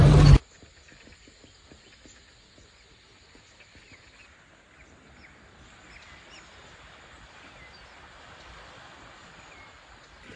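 Loud noise from a moving open buggy for a moment, cut off abruptly, then very faint scattered calls of a large flock of waterbirds on a farm dam, mostly Pacific black ducks.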